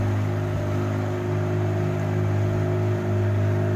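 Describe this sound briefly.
Fishing boat's engine running steadily, a constant low hum that does not change in pitch or level.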